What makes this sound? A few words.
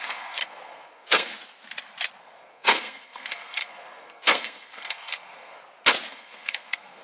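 rifle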